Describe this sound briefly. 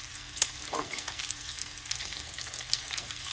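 Strips of bacon sizzling and crackling steadily in a nonstick frying pan, early in the cooking while the bacon is still raw.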